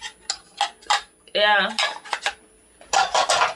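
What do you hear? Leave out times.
Children's bowls and plates knocking and clattering against each other as they are handled and set down: a run of separate sharp knocks.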